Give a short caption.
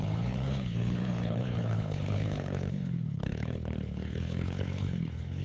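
Off-road motorcycle engine revving hard, its pitch rising and falling again and again as the rider works the throttle through deep mud.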